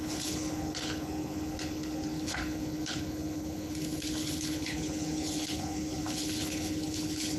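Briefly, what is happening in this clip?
A knife cutting through a red onion, irregular crisp clicks and ticks as it is diced in the hand, with the odd tap on a plastic cutting board.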